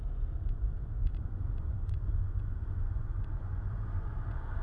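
Steady low rumble of a car driving at low speed, picked up by a dashcam mounted inside the cabin.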